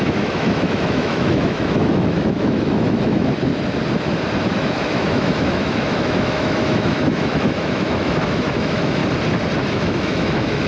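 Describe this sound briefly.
KTM 790 Adventure parallel-twin motorcycle riding at road speed, its engine mixed with steady wind rush on the camera microphone.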